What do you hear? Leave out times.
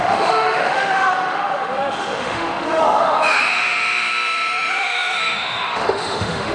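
Indoor basketball game in a large, echoing gym: a basketball dribbling on the hardwood, with the indistinct shouts and chatter of players and spectators.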